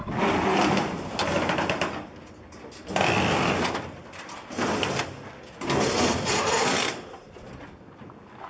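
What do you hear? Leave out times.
Metal wire cage being pushed and shifted on a flatbed trailer's metal bed.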